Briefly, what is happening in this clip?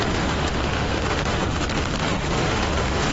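Quadcopter drone's motors and propellers, recorded loud and steady by its own onboard camera as it descends to land, with wind buffeting the microphone.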